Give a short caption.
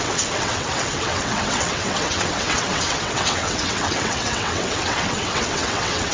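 Steady rain falling on a surface, with scattered sharp drop ticks over an even hiss.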